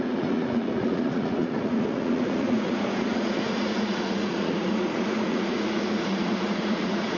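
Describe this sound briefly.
Passenger coaches of a locomotive-hauled train rolling past at close range: a loud, steady rumble of steel wheels on rail with some clickety-clack over the rail joints. A low tone under it slowly falls in pitch as the train slows.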